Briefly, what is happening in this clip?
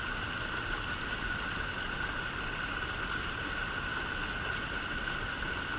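Creek water rushing steadily over rocks and a small cascade close by.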